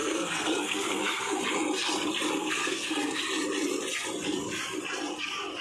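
Streams of milk squirting from a cow's teats into a steel bucket that already holds some milk, as the cow is milked by hand. It comes as a steady rhythm of hissing squirts, about two or three a second.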